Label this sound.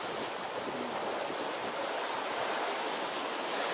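water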